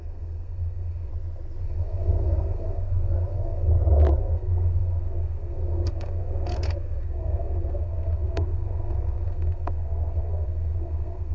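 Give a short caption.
Jet ski engine running with a steady low rumble.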